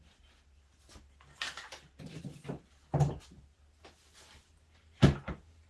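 A computer monitor being pivoted and adjusted on its stand by hand: scraping and rubbing with several knocks, the sharpest and loudest one near the end.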